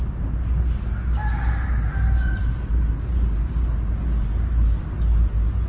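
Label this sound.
bird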